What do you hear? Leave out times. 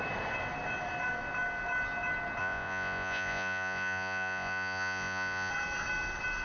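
Railroad crossing signal bells ringing steadily while a light-rail trolley comes through.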